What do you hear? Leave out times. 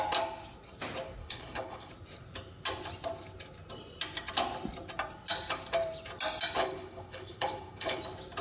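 Socket ratchet clicking in short, uneven runs as 9/16-inch bolts are backed out of a tiller's steel engine guard, with sharp metal clinks of the tool against the bolts.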